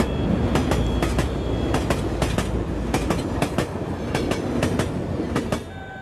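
Toy train cars rolling on plastic sectional track: the wheels click over the rail joints, mostly in quick pairs about twice a second, over a rattling rumble. The sound cuts off about five and a half seconds in.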